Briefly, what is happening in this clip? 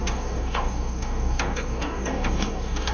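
Hand-lever grease gun being pumped to grease an excavator's arm cylinder pin: a run of short, irregular metallic clicks from the lever and coupler, over a steady high-pitched insect drone.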